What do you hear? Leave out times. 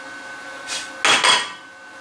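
Tools and a multimeter being handled and set down on a wooden workbench: a few light clicks and knocks.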